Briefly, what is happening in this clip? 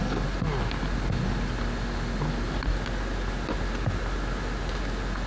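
Several sharp clicks and knocks, about four of them, from a metal feed bucket and wooden trough being handled while calves are hand-fed. Under them runs a steady hiss and low hum, like old videotape.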